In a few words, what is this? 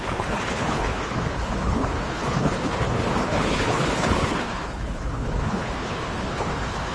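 sea waves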